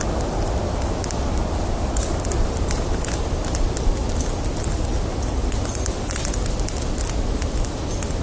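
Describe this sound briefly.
Bonfire crackling quietly, with irregular sharp snaps and pops over a faint low rumble.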